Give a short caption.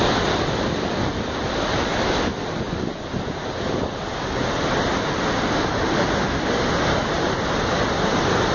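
Iguaçu Falls: a steady rush of heavy falling and churning water, with wind on the microphone.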